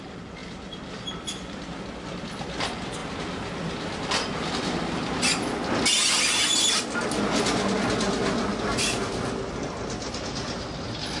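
Heritage diesel-hauled train passing. It grows louder to a peak about five and a half to eight and a half seconds in, then fades, with the wheels clicking over rail joints and a short loud hiss near the peak.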